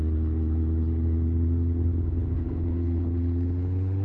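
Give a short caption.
Kawasaki ZX-9R's 900 cc inline-four engine running at steady cruising revs, heard through a helmet-mounted GoPro.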